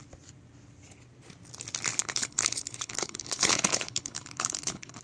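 Pokémon trading card booster pack's foil wrapper being crinkled and torn open by hand. It starts about one and a half seconds in and goes on as a dense crackle until just before the end.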